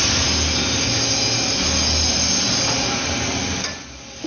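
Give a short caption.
Metal scraping and knocking as a stainless exhaust muffler is worked onto an exhaust pipe and hanger bracket, over a steady shop hiss.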